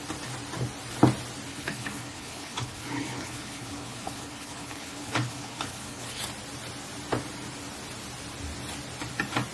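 Scattered soft clicks at uneven intervals from a MacBook Pro M1's trackpad and keys being pressed, with a quick pair near the end, over a faint steady room hum.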